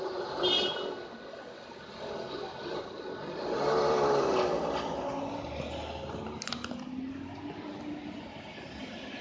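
Lamborghini Gallardo Spyder's V10 engine pulling away at low speed, rising in pitch to its loudest about three to four seconds in, then settling lower as the car drives off. A single sharp click about six seconds in.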